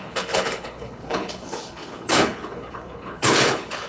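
Two loud sharp knocks a little over a second apart, among fainter scattered clatter and rustling.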